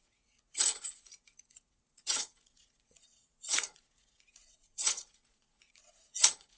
metal wires scraping
guitar strings scraping
metal, scrape, scraping, steel, ting, wires